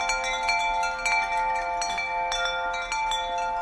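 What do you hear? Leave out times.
Soothing background track of chime-like ringing tones.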